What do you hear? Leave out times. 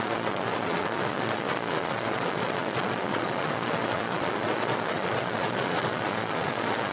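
Heavy rain falling steadily on a metal roof, a dense, even hiss of drops with no let-up.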